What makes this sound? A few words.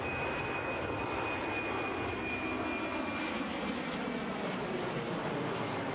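jet airliner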